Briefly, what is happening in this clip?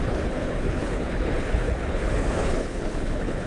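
Wind rushing over the microphone and a Yamaha scooter's engine running at a steady cruise of about 55–59 km/h, with tyre and road noise underneath.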